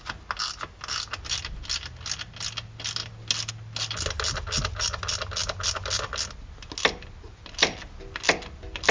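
Hand ratchet clicking in quick runs, about three or four clicks a second, as 10 mm bolts are backed out of a transfer case tail housing. The clicking thins out in the last few seconds.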